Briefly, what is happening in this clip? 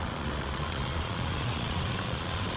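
Meat roasting on a spit over a charcoal mangal, sizzling steadily with scattered sharp crackles as beer and fat drip onto the hot coals, over a steady low hum.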